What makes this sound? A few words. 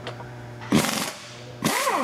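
impact wrench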